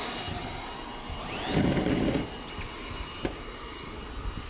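Corded screw gun running briefly about two seconds in, its whine rising and then winding down, as it backs a faulty roofing screw out of a corrugated steel roof panel so the screw can be replaced. A single sharp click follows, over a steady background hum.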